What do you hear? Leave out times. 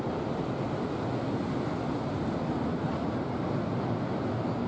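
Steady, loud rushing of wind on the microphone.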